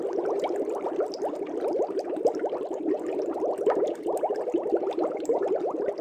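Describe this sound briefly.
Aquarium air bubbles bubbling steadily through water.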